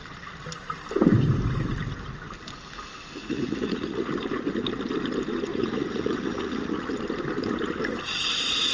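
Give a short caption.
A scuba diver breathing through a regulator underwater: three slow breaths, each a short hiss on the inhale and a long bubbling rumble of exhaled air.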